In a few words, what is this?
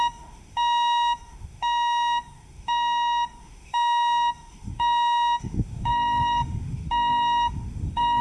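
level crossing buzzer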